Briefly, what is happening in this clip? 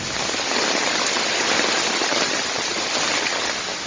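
Torrential rain hissing steadily.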